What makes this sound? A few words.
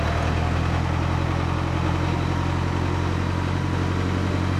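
tractor engine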